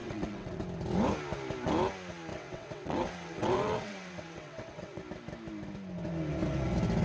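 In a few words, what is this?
outboard motor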